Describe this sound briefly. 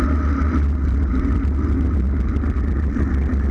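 Wind buffeting the microphone of a bicycle-mounted camera on a fast road descent: a steady, loud low rumble with rushing road noise.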